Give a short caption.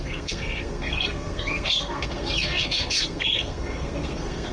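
A flock of budgerigars chirping and chattering: rapid runs of short high chirps that come in busier, louder patches several times over.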